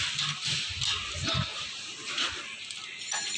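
A handful of sharp, irregular metallic clicks from a screwdriver and ring spanner working a rocker-arm adjusting screw and locknut on a Mitsubishi 4D56 diesel head, while the exhaust valve clearance is set to 0.15 mm. The loudest clicks come about a second in and near the end.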